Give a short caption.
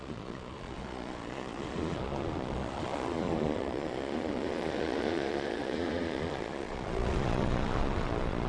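Ocean surf breaking and washing over jetty rocks, with wind buffeting the microphone.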